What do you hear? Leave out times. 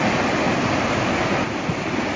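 Ocean surf washing onto the shore: a continuous, steady rush of breaking waves.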